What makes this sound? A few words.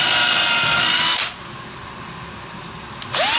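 power drill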